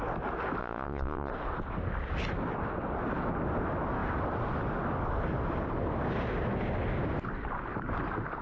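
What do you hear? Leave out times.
Rushing, churning whitewater and spray close to the microphone, with wind buffeting it and scattered sharp splashes.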